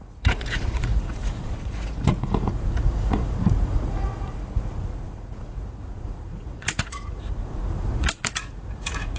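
Sharp clicks and snaps from a LEGO rubber-band double-barrel shotgun being fired and handled, the loudest about two seconds in and more scattered through the rest, over a steady background noise that begins just under half a second in.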